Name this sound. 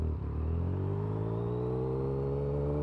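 motorcycle engine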